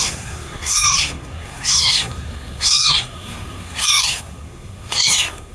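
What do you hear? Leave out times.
Newborn kitten crying for its mother.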